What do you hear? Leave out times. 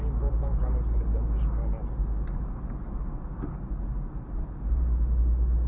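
Car cabin noise while driving: a steady low rumble of engine and tyres that swells and eases with speed.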